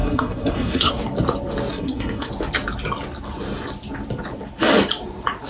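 Mouth and hand sounds of eating by hand: chewing and small wet clicks as rice and curry are mixed on plates with the fingers and eaten, with one louder short burst about four and a half seconds in.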